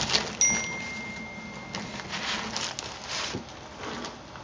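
Cellophane wrapping and paper cards being handled and opened: crinkling and rustling with a sharp click near the start, and a thin steady high tone for about a second and a half, starting about half a second in.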